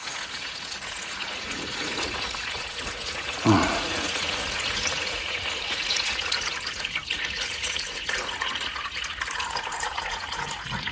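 Water pouring steadily from a large plastic bottle into a collapsible nylon bowl, splashing onto the fabric liner and the rising water, with one brief louder moment about three and a half seconds in.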